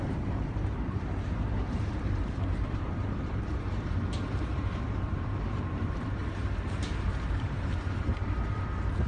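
Boat's engine running steadily under way, a low rumble, with wind noise on the microphone.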